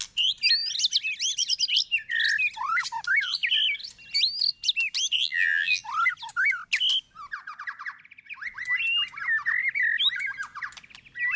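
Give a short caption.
White-rumped shama singing a long, unbroken string of varied phrases: sliding whistles, fast trills and bursts of rapid clicking notes, switching from one phrase to the next with hardly a pause.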